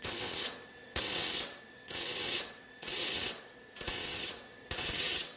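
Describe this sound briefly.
MIG welder stitch-welding a joint in steel exhaust tubing one dot at a time.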